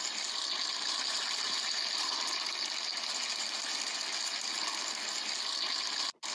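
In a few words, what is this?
noise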